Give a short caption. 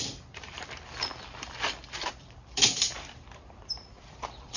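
Nylon tent fabric and bags rustling and flapping as a Coleman Sundome tent is unpacked by hand, with a few sharp clacks.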